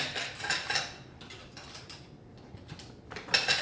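Honda B-series camshaft caps and their bolts clinking and rattling as they are handled and set down, in two bursts of metallic clatter: one in the first second and another near the end.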